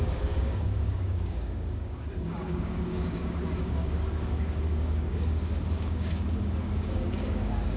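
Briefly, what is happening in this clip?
Preserved Ailsa double-decker bus's engine and drivetrain heard from inside the saloon as the bus pulls away and accelerates.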